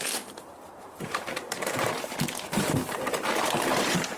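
Plastic parts bags crinkling and a cardboard box rustling as hands rummage through it: one sharp crinkle just after the start, a short lull, then scattered rustles and small clicks.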